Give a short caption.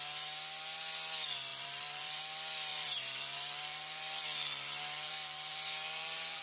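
Engine brush cutter cutting weeds.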